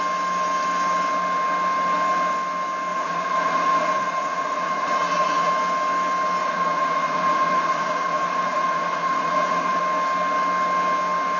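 Table saw running with a steady whine while a pine board is passed over the tilted blade to cut dovetail notches.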